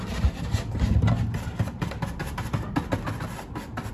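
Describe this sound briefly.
Wide, stiff paintbrush dry-brushing nearly dry white acrylic paint over a rough, painted polystyrene model tower: quick scratchy back-and-forth bristle strokes.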